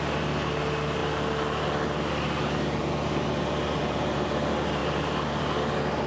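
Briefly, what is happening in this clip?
Cessna 172 Skyhawk II's four-cylinder piston engine and two-blade propeller droning steadily in flight, heard from inside the cabin.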